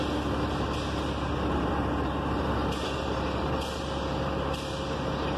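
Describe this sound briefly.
Truck engine running steadily.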